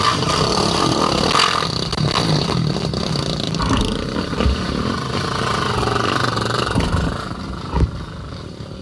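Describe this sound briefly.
Honda Bros trail motorcycle's single-cylinder four-stroke engine labouring up a rocky dirt climb.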